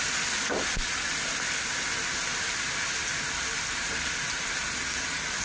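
Chopped onions and green chillies sizzling steadily in hot oil in a kadai, the tempering stage of a potato bhaji. Two short knocks of the spatula against the pan sound about half a second in.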